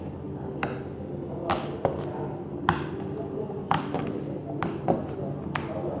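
Pink slime being squeezed and pulled apart by fingers, giving a string of sharp little pops and clicks at irregular intervals, roughly one or two a second.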